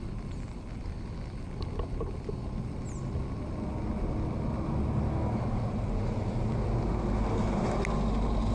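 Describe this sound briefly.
A motor vehicle approaching and passing.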